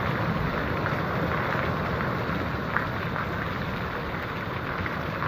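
Heavy rain pouring steadily onto a flooded street and tiled pavement, an even downpour with a brief sharp tap about two and a half seconds in.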